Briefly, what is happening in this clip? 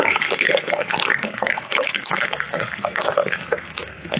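Rain pattering, with many sharp drips and splashes throughout.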